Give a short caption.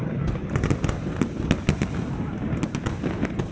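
Aerial fireworks display at full intensity: shell bursts, bangs and crackle follow one another in quick, overlapping succession without a break.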